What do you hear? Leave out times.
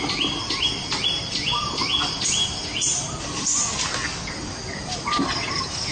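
Birds calling.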